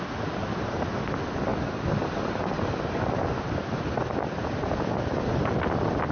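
Wind buffeting the microphone over surf breaking and washing up a pebble beach, the wash hissing louder near the end as a wave runs up the stones.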